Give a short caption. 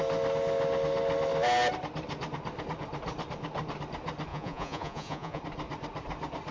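Baldwin-built narrow-gauge steam locomotive No. 2 running along the track, a steady rumble with dense rail clatter.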